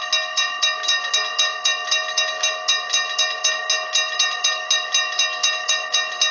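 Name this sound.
level crossing bell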